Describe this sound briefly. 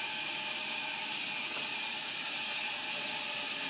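Sawmill band saw running and cutting through a timber plank: a steady hissing noise with a faint hum underneath.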